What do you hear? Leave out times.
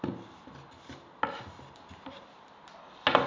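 Wooden rolling pin knocking and rolling on a wooden pastry board as dough is rolled out thin.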